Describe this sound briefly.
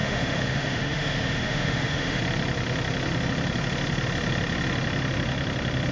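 Diesel engine of a Yanmar four-wheel tractor running steadily under load as its rear rotary tiller churns a flooded rice paddy.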